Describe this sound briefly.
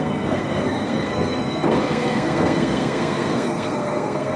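JR East E721 series electric multiple unit running into the station, a steady rumble of the train with thin high squealing tones from the wheels on the rails.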